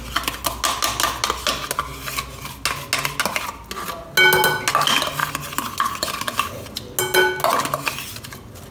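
A metal spoon scraping plain yogurt out of a plastic yogurt pot, with many quick clicks and taps against the pot and the glass mixing bowl. Two louder ringing knocks come about halfway through and a few seconds later, as the spoon strikes the glass bowl.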